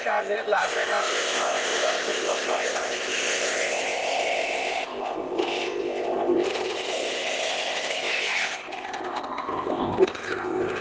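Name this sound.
motorcycle engine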